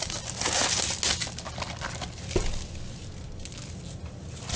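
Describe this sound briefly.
Plastic wrapper crinkling and tearing, with scattered light clicks and knocks of cardboard, as a sealed Topps Finest trading-card box is unwrapped and opened.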